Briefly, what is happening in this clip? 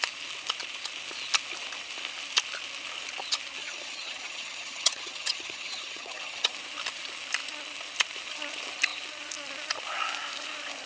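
A steady, high insect buzz from the surrounding forest. Over it come sharp clicks and smacks of close-up eating: chewing and tearing at grilled pork ribs.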